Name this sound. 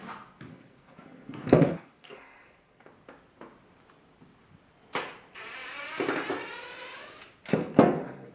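cordless drill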